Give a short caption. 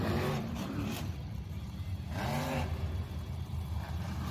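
Monster truck engines revving as the trucks drive around a dirt track, the pitch rising and falling again and again, with several louder surges.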